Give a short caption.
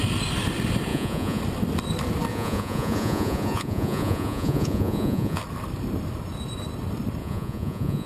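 Wind rushing over the microphone of a handlebar-mounted action camera on a moving bicycle, mixed with the steady rumble of tyres and surrounding city traffic.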